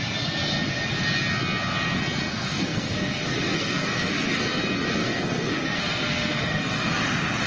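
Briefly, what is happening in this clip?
Twin-engine narrowbody jet airliner's engines at takeoff power on the takeoff roll and lift-off.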